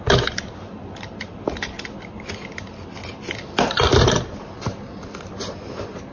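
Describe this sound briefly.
Hand pliers gripping and snipping at the welt stitching of an old leather boot.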